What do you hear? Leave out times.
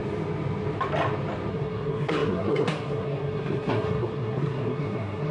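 Pots, pans and utensils knocking and clinking now and then during cooking, over a steady low hum.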